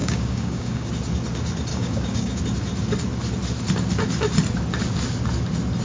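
Pink plastic digging tools scraping and picking at a plaster fossil-excavation block in irregular short scratches and ticks, over a steady low hum.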